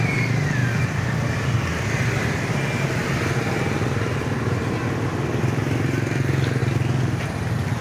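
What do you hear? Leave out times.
Steady stream of motorbikes running past along a wet road, their engines a continuous low drone.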